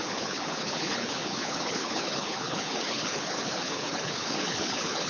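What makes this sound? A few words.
water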